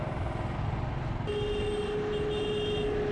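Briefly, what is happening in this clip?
Motorcycle engine and road noise while riding.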